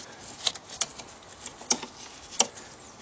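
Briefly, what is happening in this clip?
Irregular small clicks and taps of a fuel line and its fitting being handled and pushed back into place on a 1.6 diesel engine.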